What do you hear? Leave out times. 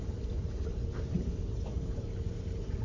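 Boat engine idling: a steady low rumble with a faint steady hum.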